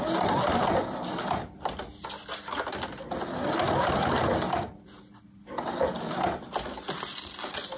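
Electric sewing machine stitching a narrow strap of waterproof fabric in short, uneven runs, with a brief stop about four and a half seconds in and a few sharp clicks as the strap is handled.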